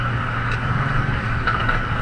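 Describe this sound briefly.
An engine running steadily, its pitch stepping up and down a few times over a constant whine and noise.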